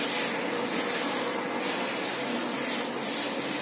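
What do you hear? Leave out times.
Honeybees from an open hive humming steadily at a low level, with soft hissing rustles now and then as a brood frame is handled.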